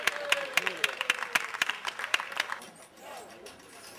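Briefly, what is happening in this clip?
A small crowd clapping.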